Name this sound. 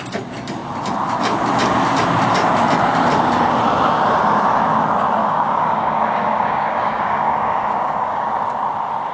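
road traffic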